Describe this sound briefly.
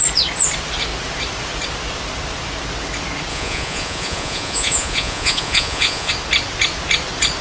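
Great spotted woodpecker pecking at a feeder.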